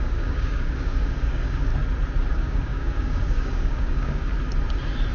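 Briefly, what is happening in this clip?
A steady background hum, with a few light clicks and taps from handling the wires with tweezers.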